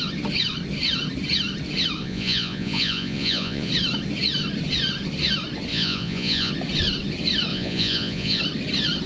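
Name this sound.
fishing reel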